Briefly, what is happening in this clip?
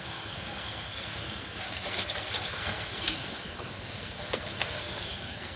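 Forest ambience.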